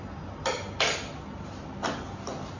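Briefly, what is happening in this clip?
Kitchenware clattering as a plastic container and a spoon are handled and set down on the worktop: a handful of short knocks and clinks.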